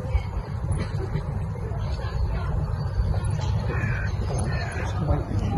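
Outdoor ambience: a steady low rumble with a few short bird calls, about four and five seconds in.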